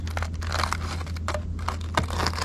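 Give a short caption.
Crinkling, rustling and scraping as insulation material is handled and worked into place between ceiling rafters, with scattered small clicks. A steady low hum runs underneath.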